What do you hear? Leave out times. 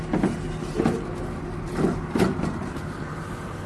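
Simplus 2.5 L dehumidifier running with a steady hum.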